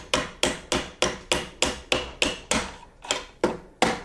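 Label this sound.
mallet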